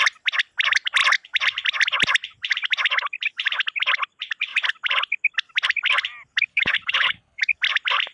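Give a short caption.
Recorded quail (batair) calls played as a hunting lure for netting quail: short calls repeated rapidly in a dense series, with brief gaps between groups.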